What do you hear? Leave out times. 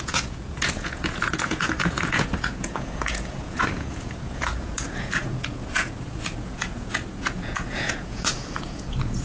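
Glossy clear glitter slime being poked, pressed and folded by hand, giving off irregular sharp sticky clicks and pops.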